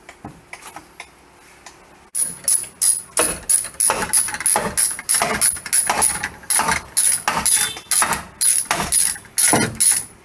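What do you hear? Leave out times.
Scattered quieter knocks and taps of timber being handled.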